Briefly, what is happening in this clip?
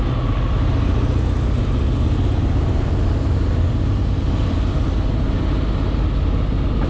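Honda X-ADV's engine running at riding speed under steady wind rush, its pitch rising and falling a few times as the motorcycle speeds up and slows.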